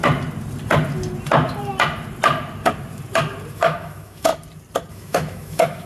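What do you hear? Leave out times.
Meat cleaver chopping bone-in barbecued chicken on a wooden chopping board.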